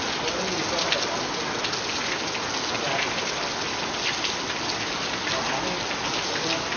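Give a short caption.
Steady rain falling on a hard surface: a dense hiss of many small drop ticks, with faint voices in the background.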